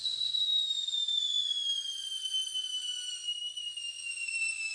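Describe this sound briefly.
Homemade scream whistle firework burning.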